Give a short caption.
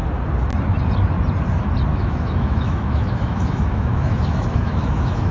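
Outdoor ambience picked up by a phone's microphone: a steady wind rumble on the mic, with a few faint high chirps scattered through.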